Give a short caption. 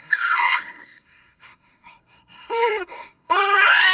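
A baby squealing and shrieking with laughter.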